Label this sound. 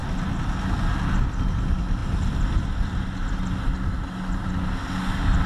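combine harvester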